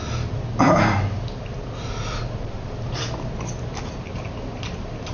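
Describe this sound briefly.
Close-up eating sounds: chewing and mouth noises, with fingers mixing rice and fish curry on a steel plate giving scattered small clicks and squelches.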